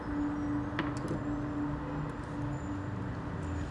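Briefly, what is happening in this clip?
Large gong and metal singing bowls resonating.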